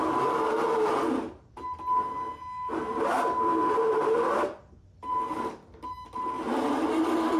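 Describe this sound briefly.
Electric drive motors and a 3D-printed two-stage gear reduction whining as a small cart drives under a heavy load of dumbbells.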